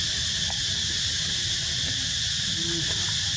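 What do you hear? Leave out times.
Insect chorus in the surrounding vegetation: a steady, high-pitched drone that never lets up, over a low rumble.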